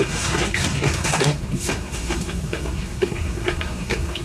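Eating sounds: chewing with irregular clicks several times a second, over a steady low rumble.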